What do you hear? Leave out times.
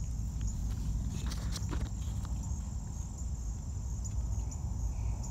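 Insects in the field drone steadily in one high, even pitch, with a low rumble underneath.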